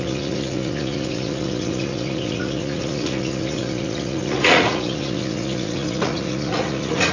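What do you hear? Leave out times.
Aquarium pump humming steadily, with a light trickle of water. A few brief sharp sounds break in.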